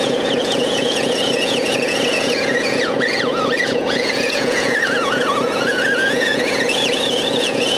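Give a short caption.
Small electric motors and gearing of radio-controlled trucks whining steadily at high pitch, as the RC tow truck's winch and the trucks' drive motors work a truck out of the mud.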